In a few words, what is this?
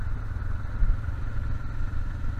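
ATV engine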